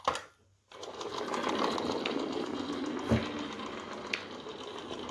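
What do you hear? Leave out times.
Tiny live steam toy car running flat out across a wooden floor: its little steam engine makes a fast, buzzing chatter that swells and fades as it travels.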